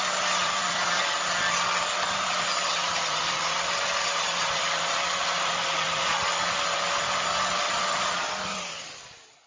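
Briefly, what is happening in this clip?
Handheld electric rotary sander with a sanding disc, sanding the inside of a wooden bowl.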